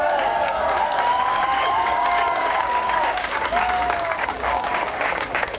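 Crowd applauding, a dense steady clapping that thins near the end.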